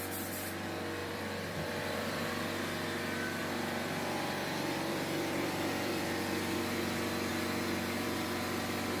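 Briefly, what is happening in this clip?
A motor running steadily without a break, a machine drone made of several steady tones.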